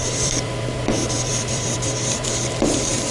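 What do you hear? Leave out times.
Chalk scratching and tapping faintly on a chalkboard as cursive letters are written in short strokes.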